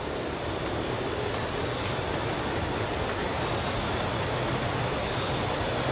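A steady chorus of forest insects droning, with several high, even tones held throughout. A few brief clicks or rustles come near the end.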